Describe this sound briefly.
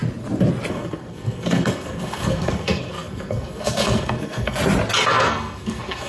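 A cardboard shipping box being opened by hand: a run of irregular scrapes, knocks and rustles as the flaps are worked loose and pulled up.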